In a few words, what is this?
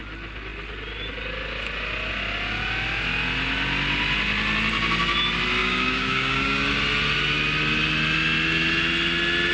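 RC helicopter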